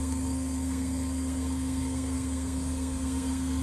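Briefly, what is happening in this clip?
Privileg Dynamic 7660 front-loading washing machine spinning: the drum motor runs with a steady hum over a low rumble.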